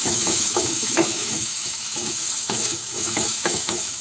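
Sliced onions sizzling in hot oil in a wok, stirred with a wooden spatula: a steady frying hiss with repeated scraping strokes about three times a second.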